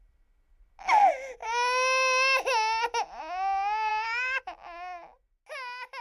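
A baby crying: long, high wailing cries broken by short catches of breath, after a second-long gap at the start and a brief pause near the end.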